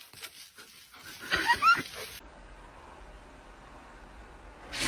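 A dog giving a few short rising cries about one and a half seconds in, over faint clicking. Near the end a loud, noisy rush begins.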